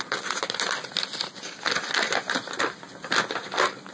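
Paper being handled and unfolded, crinkling in a run of irregular short crackles.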